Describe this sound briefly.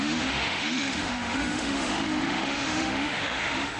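Motocross dirt bike engine revving hard. The pitch climbs and drops again and again as the rider accelerates, shifts and backs off around the track.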